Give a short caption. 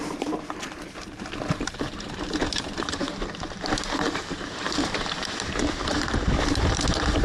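Mountain bike riding down a rough, stony singletrack: tyres rolling and crunching over loose rocks and gravel, with frequent clicks and rattles from the bike and a low rumble.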